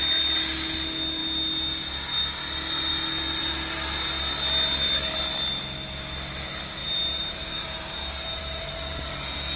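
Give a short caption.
Electric Mikado Logo 600 RC helicopter in flight, its rotor and motor running steadily with a high whine.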